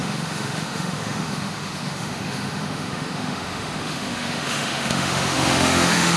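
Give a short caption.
Road traffic: a steady low engine hum.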